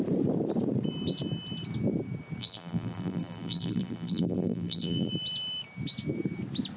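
Wild birds calling: short, sharp high chirps repeating every half second to a second, with a few brief held whistled notes, over a constant low rustling noise.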